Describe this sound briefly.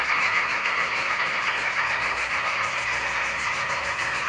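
N scale model trains running on the track.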